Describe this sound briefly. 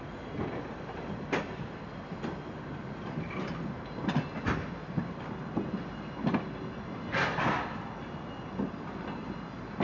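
Towed DR1A diesel multiple unit cars rolling slowly past on jointed track. Their wheels clack irregularly over rail joints and points over a steady rumble, with a few louder screeching knocks from the running gear.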